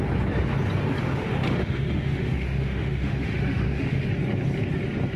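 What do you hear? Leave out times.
Engine and exhaust of a 1950s American convertible running with a steady low rumble, a racket, as the car drives past and away.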